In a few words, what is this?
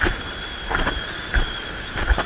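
footsteps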